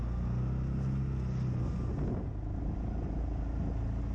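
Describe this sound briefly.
Segway Snarler ATV engine running while pushing a snow plow.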